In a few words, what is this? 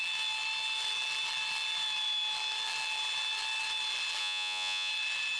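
belt sander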